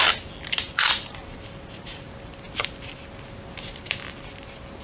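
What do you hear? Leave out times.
Rolled paper tubes being handled and pressed together, giving three short bouts of crisp paper crinkling and rustling with scattered small taps in between.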